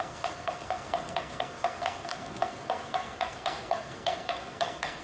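A long bar spoon stirring a white powder into liquid in a tall glass jug, clinking against the glass about four to five times a second, each clink with a short ring.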